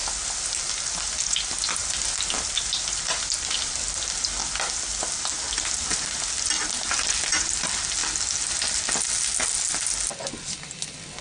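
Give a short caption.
Halloumi cheese sizzling and crackling as it fries in butter in a frying pan.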